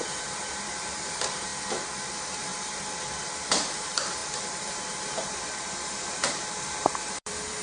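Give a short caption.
Meccano model crawler tractor driving along under power: its electric motor and gear train run with a steady whine and hiss, while the steel track links click and clatter against the wooden floor.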